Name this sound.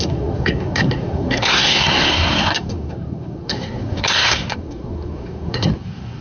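impact wrench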